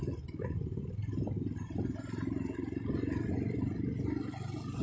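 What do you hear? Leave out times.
TrailMaster MB200 mini bike's small single-cylinder engine running, rising and falling in level, with repeated knocks and clatter as the bike rides over rough grass.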